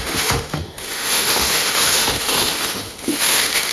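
Tissue paper rustling and crinkling as it is pulled out of a paper gift bag and unwrapped, with two brief lulls.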